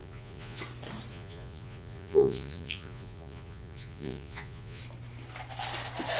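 Wet mukbang eating sounds: chewing and picking at boiled seafood and corn, with scattered small clicks, over a steady low hum. A short, loud vocal sound comes about two and a half seconds in, and there is a slurp-like rush near the end as a cup is drunk from.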